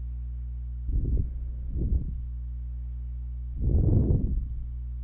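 Steady low hum of computer fans, with four short soft rushes of noise.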